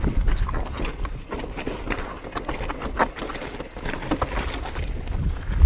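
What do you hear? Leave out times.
Mountain bike rolling fast down a rocky trail: tyres crunching over stones, with constant rattles and knocks from the bike as it hits rocks, and a low wind rumble on the microphone.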